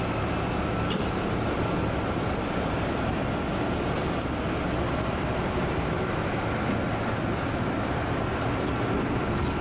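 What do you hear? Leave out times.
Diesel engines of single-drum road rollers and a motor grader running steadily on a dirt road bed, mixed with passing road traffic.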